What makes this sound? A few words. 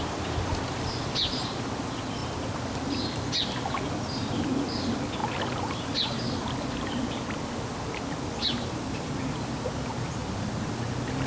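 bird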